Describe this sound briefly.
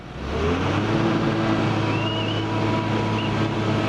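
Engine of a DESEC TL 70 turnout-laying machine running steadily, a loud hum with a clear pitch.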